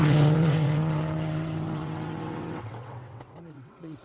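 Subaru Impreza rally car passing close at speed, its flat-four engine note running steady and fading away over about three seconds as it goes off down the stage.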